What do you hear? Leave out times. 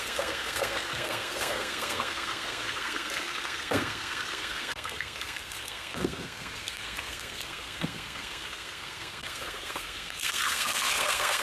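Water splashing and trickling as green tamarind pods are washed by hand in a bowl, with a few knocks.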